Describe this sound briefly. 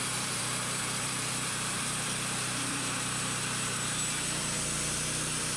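Wood-Mizer LT40 sawmill running steadily, its band saw blade cutting a 2-inch slab from a large pecan log, with the engine humming under load.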